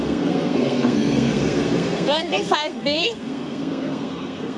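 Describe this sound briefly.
Busy street traffic noise, cars driving by close at hand, with voices nearby.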